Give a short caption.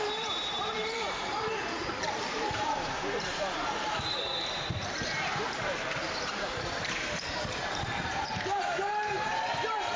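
Basketball game sound in a large gym: a ball bouncing on the hardwood court, a few short high squeaks of sneakers, and steady overlapping voices of players and spectators echoing in the hall.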